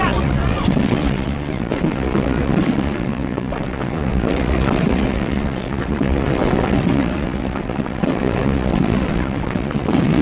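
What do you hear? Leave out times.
Aerial firework shells bursting overhead in an irregular run of sharp bangs, one after another throughout, over a steady low rumble.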